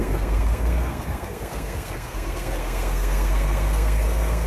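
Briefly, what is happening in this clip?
Heavy diesel engines of a bus and a fuel tanker truck idling in stopped traffic: a deep, steady rumble.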